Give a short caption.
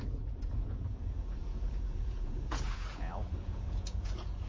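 Steady low rumble and wash of a boat at sea, with scattered clicks and knocks of fishing tackle and gear.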